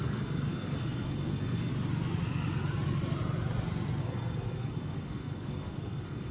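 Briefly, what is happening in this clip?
A steady low mechanical rumble with a faint hum, unchanging throughout.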